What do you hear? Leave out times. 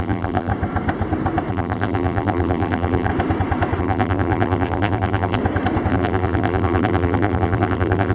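Miniature live-steam locomotive running, its exhaust beating in rapid, even chuffs.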